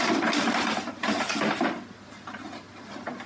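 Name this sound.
paper rustling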